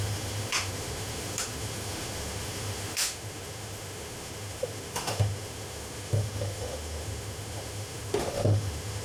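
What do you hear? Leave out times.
Sliced sausage and tomato frying gently in a pot on a gas burner: a faint steady sizzle over a low hum, with a few sharp pops and clicks.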